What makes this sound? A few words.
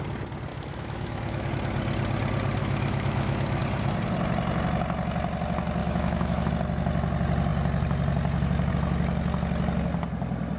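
aircraft engine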